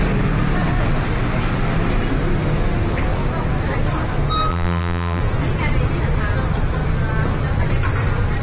walking In the Street, Traffic Sound, Motorcycle Sound, Clammy cloudy, Binaural recordings, Zoom H4n+ Soundman OKM II
Taipei City, Taiwan, 10 February 2014, 15:25